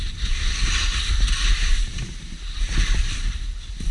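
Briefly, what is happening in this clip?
Skis sliding and scraping over packed snow on a run of turns.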